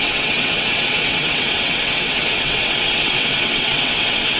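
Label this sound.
hiss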